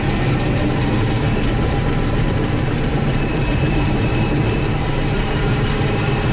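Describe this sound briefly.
Caterpillar 973C track loader's diesel engine working under load, loud and steady as heard from on the machine.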